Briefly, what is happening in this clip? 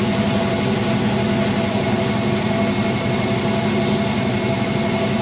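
Toshiba AW-J800A-PH 7 kg top-loading fully automatic washing machine spinning fast: a steady mechanical hum with a few held tones.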